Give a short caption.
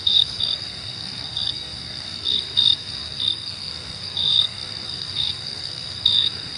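Night-time crickets chirping.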